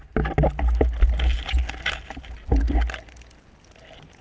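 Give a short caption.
Water sloshing with sharp knocks and clicks from handling a speared fish and spear during a night spearfishing dive.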